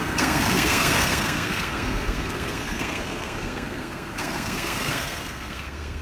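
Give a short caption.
Ocean-wave ambience at the tail of a lo-fi hip-hop track, with the beat gone.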